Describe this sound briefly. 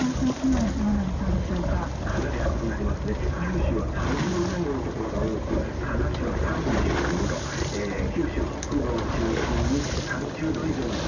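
Voices talking over the steady low rumble of a boat at sea, with wind and water noise on the microphone.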